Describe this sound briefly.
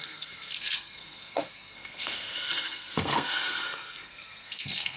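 Someone making a cup of tea in a kitchen: scattered clinks and knocks of crockery and a spoon.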